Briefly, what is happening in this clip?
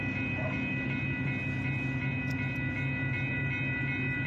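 Railroad crossing bell ringing in a fast, steady pulse over the low steady rumble of a Metra commuter train at the crossing.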